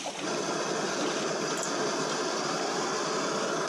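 Portable gas-canister camping stove burner, lit about half a second in and then burning steadily, heating water for coffee.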